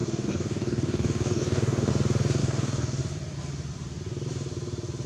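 A small engine running steadily with an even pulsing note, swelling to its loudest about two to three seconds in and then easing off.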